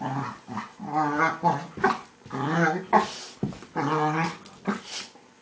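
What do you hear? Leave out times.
Dogs play-fighting, one giving a string of growling, warbling yelps and whines that rise and fall in pitch and sound almost monkey-like.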